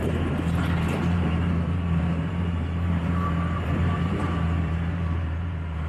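Tour bus engine running with a steady low drone, over an even hiss of road noise.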